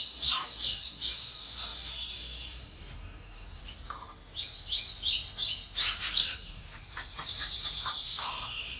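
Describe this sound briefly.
A songbird singing.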